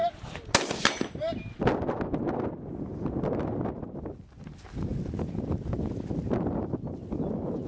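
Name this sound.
gunshot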